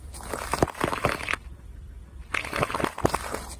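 A car tyre rolling over and crushing whole pale yellow peppers on asphalt: two bursts of crunching and cracking, about a second each, the second coming near the middle, over a steady low rumble.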